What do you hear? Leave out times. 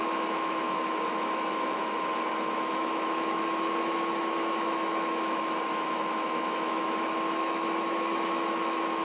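Steady hum and hiss holding a few constant tones, even in level.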